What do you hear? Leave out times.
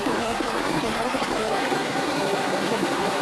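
Small creek trickling and splashing over a rock ledge into a pool.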